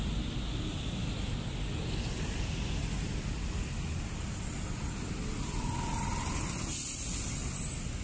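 Heavy road traffic passing at close range: cars, a box truck and a bus driving by with a steady rumble of engines and tyres.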